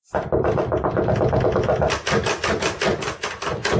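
A rapid, even run of knocks or taps, several a second, starting about a third of a second in.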